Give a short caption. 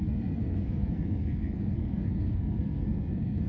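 Airliner cabin noise during the descent to land: a steady low rumble of engines and rushing air heard from inside the passenger cabin.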